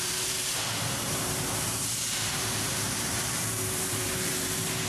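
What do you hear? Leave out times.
Techserv Blue Marlin CNC plasma cutter running, its air plasma torch giving a loud, steady hiss over a constant hum.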